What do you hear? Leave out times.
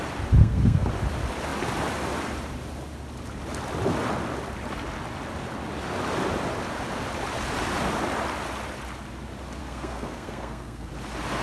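Small waves breaking and washing up a sandy beach.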